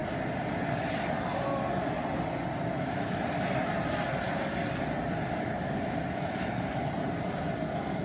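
Propane jet burner under a crawfish boiling pot, burning with a steady rushing noise while the pot heats toward the boil.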